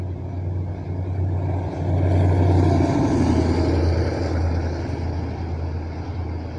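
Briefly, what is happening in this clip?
Diesel locomotive hauling a passenger train past.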